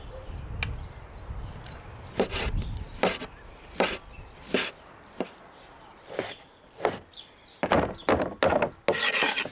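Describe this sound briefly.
Cleaver chopping cooked meat on a wooden cutting board.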